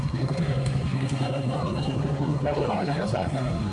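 Several people talking among themselves over a vehicle engine running steadily.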